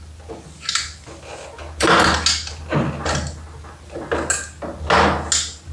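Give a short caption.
Flat screwdrivers scraping and clicking against the plastic pump housing of a Nilfisk E 140.3 pressure washer while prying out the metal U-pin: a series of short scrapes and knocks.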